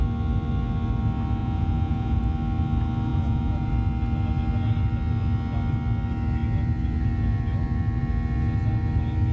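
Boeing 737 jet engines running steadily, heard from inside the passenger cabin: a constant deep rumble with several steady whining tones over it.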